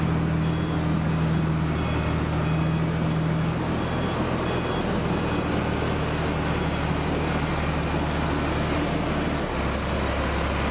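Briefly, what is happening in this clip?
Heavy diesel earthmoving machinery running steadily under load.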